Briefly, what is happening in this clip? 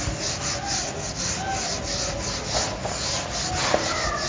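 Whiteboard eraser rubbing across a marker board in quick back-and-forth strokes: a hissing wipe that pulses with each stroke.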